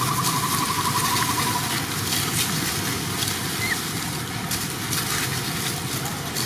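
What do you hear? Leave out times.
Forest ambience of light rustling and pattering on dry leaves and wood as young macaques move about, with many faint clicks.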